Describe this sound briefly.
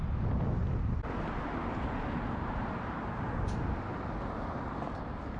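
Steady rush of wind and road noise on a camera riding a fixed-gear track bike.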